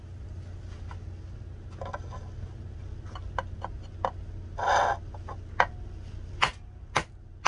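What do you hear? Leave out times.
A hammer striking a leaf-spring steel cleaver blade held in a bench vise.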